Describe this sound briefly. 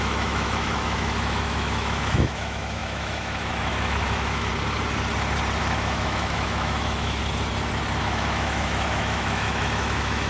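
Heavy truck's diesel engine running steadily.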